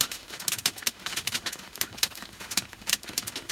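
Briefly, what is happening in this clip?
Hail hitting a Kia Sportage's roof and windshield, heard from inside the cabin.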